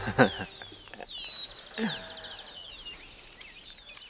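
Several birds chirping and calling in open countryside, with a brief louder sound about half a second in and a lower falling call about two seconds in; the sound fades away toward the end.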